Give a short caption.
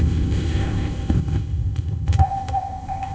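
Ram 2500 pickup engine running steadily from inside the cab.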